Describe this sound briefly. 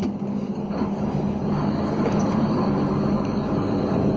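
Engine and road noise heard from inside a moving car, steady throughout.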